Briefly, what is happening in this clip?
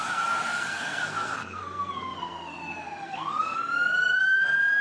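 Fire department vehicle sirens on a wail, rising and falling slowly over and over.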